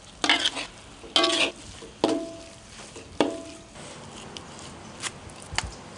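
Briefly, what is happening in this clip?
Metal spoon stirring grated coconut into melted palm sugar in an aluminium wok: about five scraping strokes, some with a brief metallic ring.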